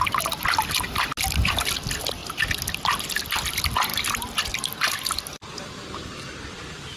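A hand splashing and scooping water in a shallow rocky stream: a quick, irregular run of splashes and drips that stops suddenly about five and a half seconds in.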